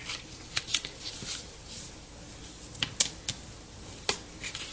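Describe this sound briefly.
Scored kraft cardstock hinge being folded back and forth and rubbed along its folds with a bone folder: faint, scattered paper scratches and light clicks.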